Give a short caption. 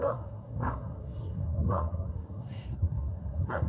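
Small dog barking.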